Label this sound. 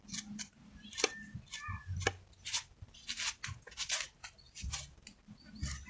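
knife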